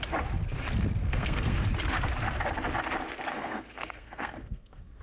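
Mountain bike rattling down a rock garden: repeated knocks of tyres and frame hitting rock over a heavy low rumble of wind and jolts on the microphone, loudest for the first four seconds and then easing.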